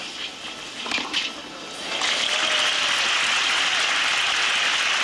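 A few sharp racket hits on a tennis ball in a quick exchange of volleys, then crowd applause breaking out about two seconds in and holding steady.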